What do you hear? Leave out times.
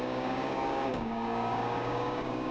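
Opel Kadett E 1.6 16V rally car's four-cylinder engine under hard acceleration, heard from inside the stripped cabin. The revs climb and drop again and again through the gears.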